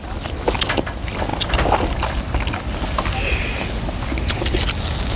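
People biting and chewing hot fish cake (eomuk) off wooden skewers, with scattered small clicks and smacks of eating over a steady low rumble.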